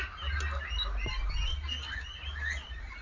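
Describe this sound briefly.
A flock of Pekin ducks calling continually, with many short overlapping quacks, over a low rumble.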